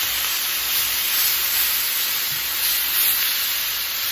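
Shredded beef and onions sizzling in a screaming-hot skillet, searing as they are spread across the pan: a steady, high hiss.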